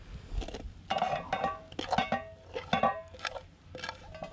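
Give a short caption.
A utensil scraping and knocking in a metal fry pan, pushing cooked food out onto a metal plate.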